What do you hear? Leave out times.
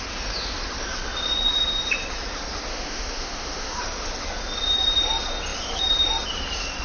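Outdoor field ambience with birds calling: scattered short whistled notes and high chirps.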